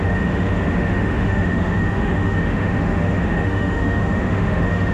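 Steady rumble of a fishing boat's engine running under way, with a constant high whine on top.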